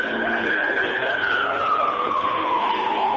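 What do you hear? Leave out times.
Police car siren on a wail pattern: it sweeps up sharply, holds high.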